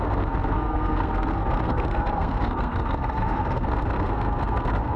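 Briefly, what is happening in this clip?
Race kart's 100cc two-stroke engine running flat out at race pace, its pitch rising and falling repeatedly as it accelerates and lifts.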